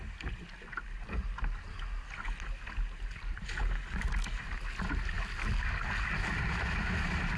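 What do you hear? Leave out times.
Lake surf rushing and splashing around a kayak as it rides waves, with wind buffeting the deck-mounted camera's microphone as a low rumble.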